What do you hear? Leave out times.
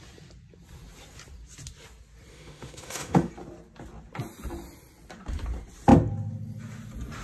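Scattered knocks and bumps from handling.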